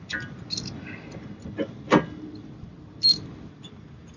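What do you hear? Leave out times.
Steel hitch parts clinking and rattling as they are handled, with short metallic ringing after the strikes.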